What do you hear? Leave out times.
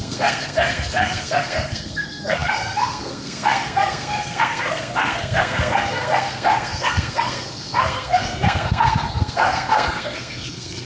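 Dogs barking, many short barks one after another, with a few low thumps in between.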